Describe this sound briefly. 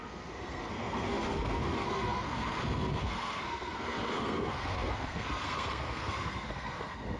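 JR West 223 series electric train on a rapid service passing close by, not stopping.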